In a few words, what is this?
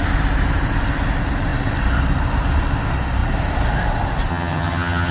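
ambient noise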